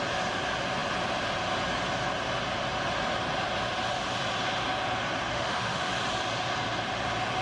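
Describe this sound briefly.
Jet airliner noise on the apron: a loud, steady turbine whine and rumble.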